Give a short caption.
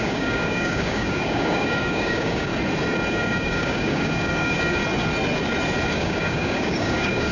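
Empty coal train hopper cars rolling past on the rails: a steady noise of wheels on track, mostly low in pitch, with a few steady high-pitched ringing tones running over it.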